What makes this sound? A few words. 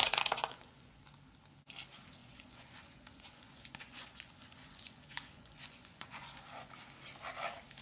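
food sieving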